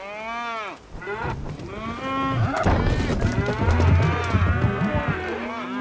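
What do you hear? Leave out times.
Cows mooing.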